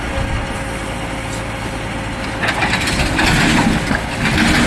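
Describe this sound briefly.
A heavy truck's engine running steadily with a thin steady whine while a tipped semi-trailer truck is winched back upright.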